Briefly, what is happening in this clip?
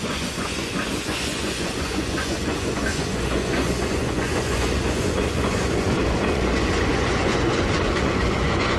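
JNR Class 8620 steam locomotive working hard with its cylinder drains open, hissing loudly.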